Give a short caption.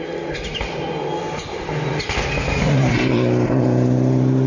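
Suzuki Swift rally car at full throttle on a gravel stage.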